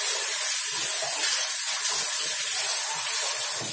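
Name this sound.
water tap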